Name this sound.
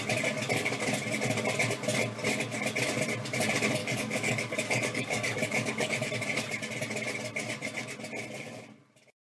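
car engine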